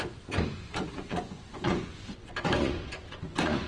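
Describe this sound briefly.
IRP short shifter being rowed through the gears of a ZF manual gearbox with no engine running.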